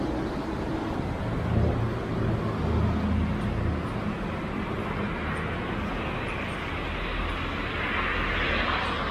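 Road traffic on a city street: motor vehicles running close by with a low engine hum, and the tyre hiss of a passing car swelling and fading near the end.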